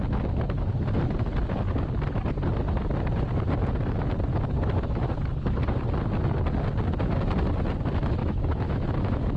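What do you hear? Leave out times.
Heavy wind buffeting the microphone aboard a Falcon bass boat running fast across the water, with the boat's engine and hull noise underneath. Steady and loud, with the strongest energy low down.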